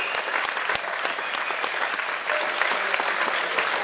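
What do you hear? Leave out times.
Audience applauding steadily, dense continuous clapping with a few faint voices mixed in.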